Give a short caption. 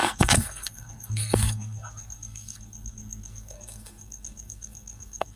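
A sheet of paper handled on a table: scattered light taps and clicks with a short rustle, over a faint steady high tone.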